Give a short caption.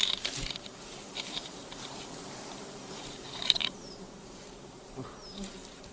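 A colony of giant honey bees (Apis dorsata) buzzing steadily around their exposed, smoked comb. Sharp rustles and knocks from the comb being swept with leaves break in a few times.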